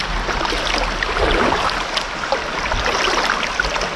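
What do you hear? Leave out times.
Water moving around a kayak on a flowing river, a steady rushing hiss broken by many small irregular splashes and trickles.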